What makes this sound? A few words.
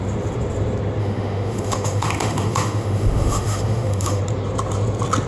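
slime cup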